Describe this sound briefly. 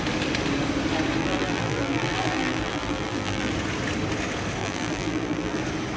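City street ambience: traffic running steadily with a constant engine hum, and faint voices of passers-by.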